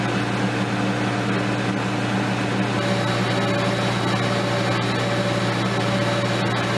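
Steady, even machinery hum with a faint high whine through it, from the radar post's equipment as the mast-mounted radar antenna turns. A second, higher tone joins the hum about two and a half seconds in.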